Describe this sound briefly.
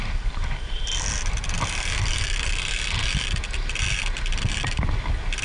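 Large big-game trolling reel being cranked in short spells as the rod is pumped, winding line back in against a hooked marlin, with gear whirring and scattered clicks.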